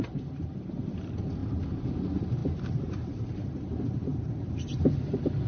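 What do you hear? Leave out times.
Inside a moving car's cabin.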